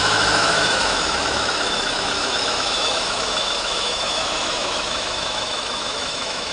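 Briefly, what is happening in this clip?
A white Tata hearse van's engine running as the van moves slowly past at close range, over steady street noise with voices.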